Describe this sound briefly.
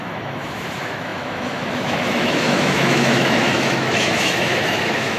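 Amtrak passenger train passing close by: diesel locomotive and bi-level passenger cars rolling over the rails with wheel clatter and squeal.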